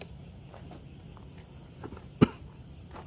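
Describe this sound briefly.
Footfalls and knocks on a wooden ladder-stair as people climb it.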